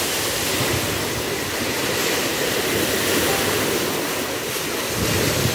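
Small Black Sea waves breaking and washing along the shore, mixed with wind rumbling on the microphone; the sound gets louder about five seconds in.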